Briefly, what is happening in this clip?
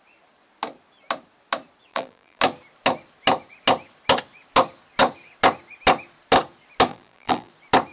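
Hammer blows on a wooden post.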